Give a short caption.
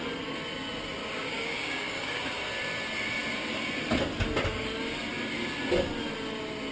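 iRobot Scooba 230 robotic floor scrubber running, a steady motor whir whose pitch gently rises and falls.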